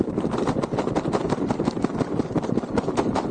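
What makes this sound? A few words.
rustling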